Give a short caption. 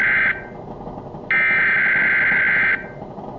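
Emergency Alert System broadcast.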